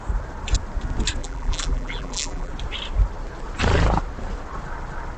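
A house sparrow at a tube seed feeder gives a few short clicks and chirps, then flutters off: a half-second whirr of wingbeats about three and a half seconds in is the loudest sound.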